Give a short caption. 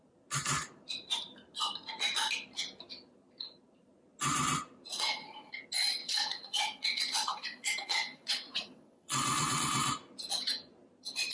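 Metal spoon scraping plain yogurt out of its pot and clinking against the pot and the rim of a stainless-steel saucepan of milk: a string of small clicks and scrapes.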